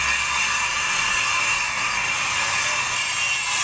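A power tool running steadily with a high-pitched noise that never breaks; a low hum underneath dies away in the first half second.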